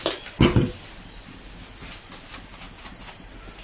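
A single sharp knock on a wooden board about half a second in, followed by faint scattered rustling and small taps of handling.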